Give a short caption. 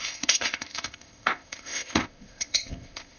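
Loose steel ball bearings from an antenna rotator's bearing race being prised out with a metal rod: sharp metallic clinks and rattles as the balls knock against each other and the metal housing.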